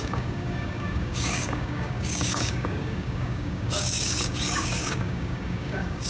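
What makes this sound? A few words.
servo motor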